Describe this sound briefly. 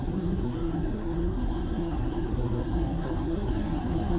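Steady low rumble of a vehicle heard from inside the cab.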